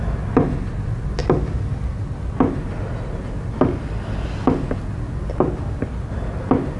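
A series of short, sharp taps, about one a second, over a low, steady background rumble.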